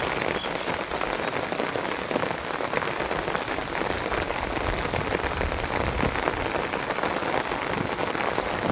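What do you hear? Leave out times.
Steady rain falling on open water, an even hiss with no break.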